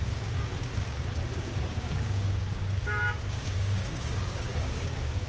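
Heavy rain pouring onto a street and an awning, with cars driving slowly over the wet road. A car horn toots once, briefly, about midway.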